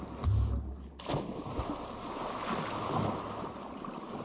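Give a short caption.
A person plunging into a shallow creek pool.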